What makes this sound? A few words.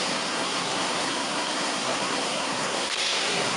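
air gun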